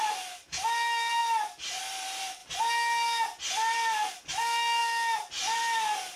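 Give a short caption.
Hand pump inflating a large vinyl inflatable flamingo through a hose.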